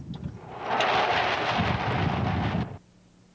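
Motor-driven rotary drum made from a plastic barrel starting up: a low rumble builds, a loud rushing noise joins it about half a second in, and both stop abruptly about two and a half seconds in.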